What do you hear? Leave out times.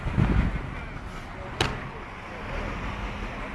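Continuous vehicle and road noise with a heavy low rumble.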